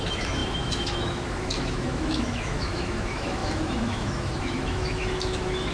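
Eating by hand: wet rice being mixed and chewed, with short mouth and finger sounds scattered throughout, while birds call in the background.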